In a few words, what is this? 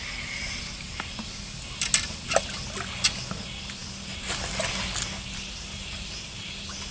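fishing tackle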